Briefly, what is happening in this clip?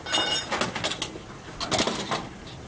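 Aluminium spoons and small cast trinkets clinking against each other and the metal tray as hands sort through the heap.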